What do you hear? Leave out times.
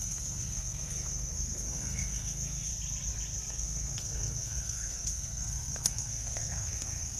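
Steady insect chorus: one shrill, unbroken high buzz, with a low rumble underneath.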